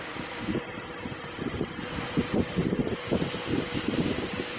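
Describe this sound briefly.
Wind buffeting the microphone in irregular gusts over a faint, steady machine hum.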